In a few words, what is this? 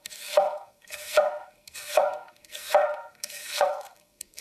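knife chopping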